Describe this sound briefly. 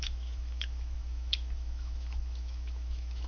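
A person chewing food with the mouth closed.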